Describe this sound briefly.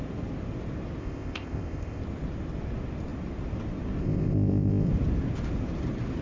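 Thunder rolling over steady rain.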